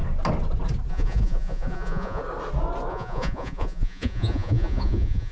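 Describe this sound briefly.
Hens clucking and calling inside a wooden chicken coop.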